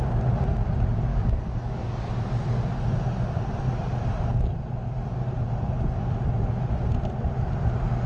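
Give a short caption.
Steady wind rumble on the microphone of a camera carried along on a moving bicycle.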